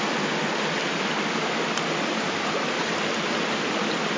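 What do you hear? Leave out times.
A shallow river running over rocks and stones, a steady rush of water.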